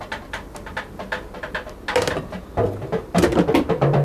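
Light, irregular clicks and taps of a plastic colander and spaghetti against a stainless steel pot as the strained pasta is tipped back in. Louder knocks and clatter follow from about two seconds in.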